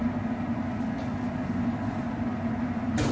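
Steady hum of kitchen machinery with a low tone under it, and one sharp knock about three seconds in.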